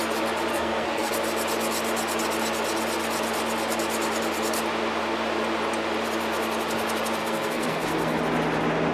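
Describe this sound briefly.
Steady background hum and hiss of a running fan, with rubbing and handling noises as hands work over the alternator's stator windings.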